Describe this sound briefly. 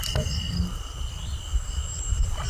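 Night insects trilling steadily in two high, even tones over a low rumble.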